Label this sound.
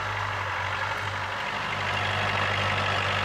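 tractor engine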